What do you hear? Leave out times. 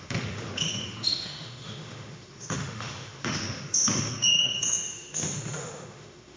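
Basketball bouncing on a hardwood gym floor during play, in irregular strokes that ring on briefly in the hall, with short high sneaker squeaks from players cutting on the court.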